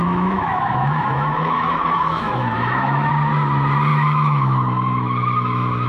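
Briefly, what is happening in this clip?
BMW E30 Touring drifting in circles on concrete: the engine is held at high revs while the rear tyres squeal without a break.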